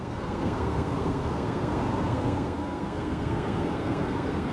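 Steady road and wind noise inside a moving SUV driving on a highway, fading in over the first second and then holding level.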